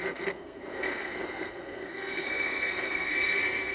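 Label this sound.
bandsaw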